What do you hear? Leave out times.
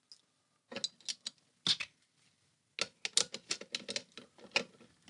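Small screws being driven by hand with a screwdriver into a Chugger pump's motor housing.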